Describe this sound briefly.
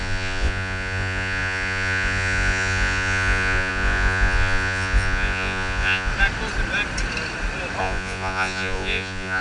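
City street traffic at an intersection.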